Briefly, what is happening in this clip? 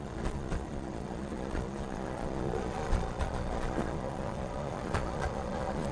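Train rolling along the track: a steady rumble with the wheels clicking over rail joints.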